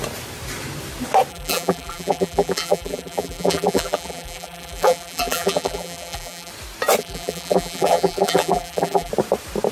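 A metal spoon clinking and scraping against the side of a metal cooking pot as it stirs chopped vegetables, in irregular clusters of sharp knocks.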